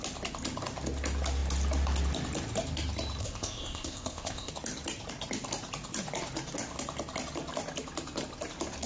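Water being poured from a plastic bottle onto rockwool cubes in a plastic tray, with rapid, irregular clicking, several clicks a second.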